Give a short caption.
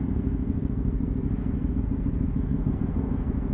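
Sport motorcycle engines running steadily at road speed during a group ride, heard from the rider's own bike as a continuous low drone.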